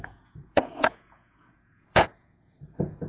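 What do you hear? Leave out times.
Stainless steel mixing bowl being hand-washed in a stainless steel sink, knocking and clunking irregularly against the sink.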